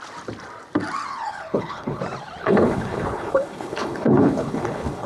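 Drift boat on the river: water slapping and a few irregular knocks and creaks from the hull and gear, the sharpest coming about a third and three-quarters of the way through.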